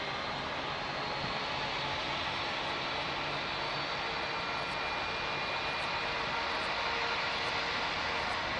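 Jet engines of an Airbus A320-family airliner heard steadily as it lands and rolls out. The noise grows a little louder in the second half, after touchdown.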